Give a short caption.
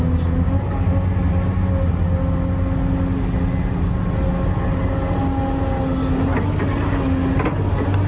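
Large Caterpillar hydraulic excavator's diesel engine running steadily under load.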